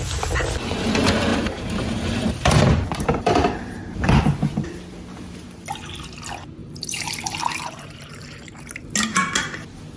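Household handling sounds: a plastic mailer bag rustling, two loud knocks about a second and a half apart, then scattered clinks and water being poured into a glass tumbler near the end.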